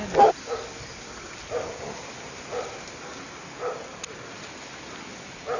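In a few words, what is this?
animal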